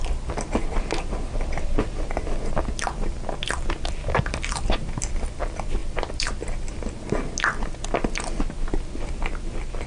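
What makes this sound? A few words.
chewing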